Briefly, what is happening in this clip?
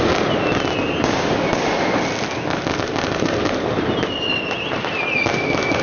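A dense, continuous crackle of New Year's Eve fireworks and firecrackers going off all around, pop after pop.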